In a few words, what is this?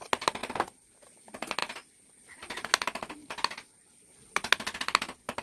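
wood chisel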